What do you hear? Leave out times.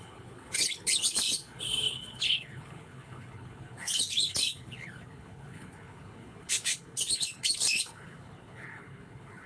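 Rosy-faced lovebirds calling.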